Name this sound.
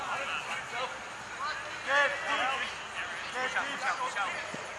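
shouting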